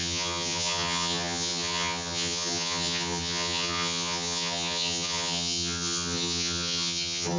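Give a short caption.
Water running from a tap into a stainless steel kitchen sink, splashing over hands held under the stream.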